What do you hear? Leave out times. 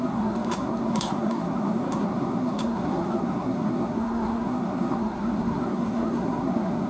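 Small metallic clicks from screws being handled and fitted into a tube tester's front panel, about half a dozen spread far apart.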